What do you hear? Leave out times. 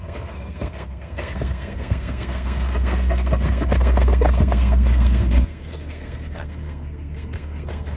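Small electric motor of a workshop power tool running with a steady hum.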